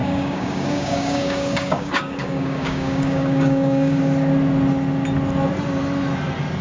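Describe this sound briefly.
Tracked excavator's diesel engine running under load with a steady whine as it digs a trench, with scattered clanks and scrapes of the steel bucket against stony soil.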